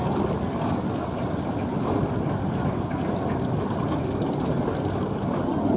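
The Baby Bootlegger speedboat's 7.4-litre, 330 hp engine running steadily at low speed, a low even rumble, with wind on the microphone.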